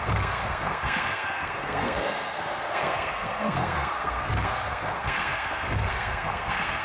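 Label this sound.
footsteps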